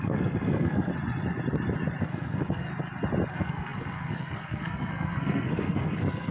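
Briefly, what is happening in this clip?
Wind buffeting the microphone while moving: a loud, uneven low rumble.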